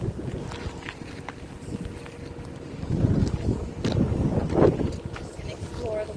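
Wind buffeting a phone microphone in low rumbling gusts, strongest in the middle, with faint voices talking in the background near the end.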